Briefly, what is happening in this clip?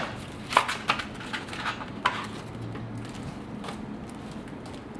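Large hardcover art book handled on a wooden tabletop: a few knocks and taps as it is turned up on its spine and opened.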